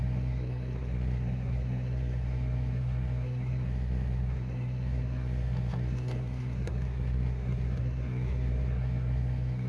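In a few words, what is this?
engine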